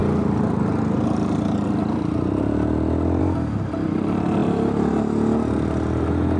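Yamaha YBR125's single-cylinder four-stroke engine running under way, its pitch climbing as the motorcycle accelerates. There is a brief dip about three and a half seconds in before the pitch climbs again.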